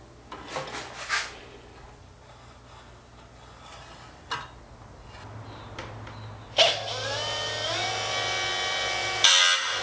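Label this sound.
cut-off tool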